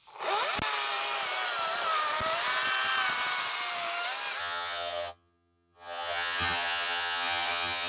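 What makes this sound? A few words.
chainsaw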